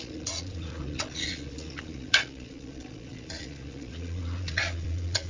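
Metal spoon stirring and turning fried rice in a metal pan over a wood fire, irregular scrapes and clinks about two a second, with the rice sizzling faintly underneath. One sharper clink about two and a half seconds in.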